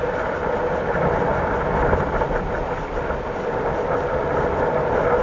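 Wind rumbling on the camera microphone over choppy sea water around a kayak, a fairly faint, steady noise.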